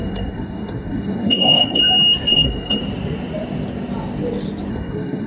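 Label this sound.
multimeter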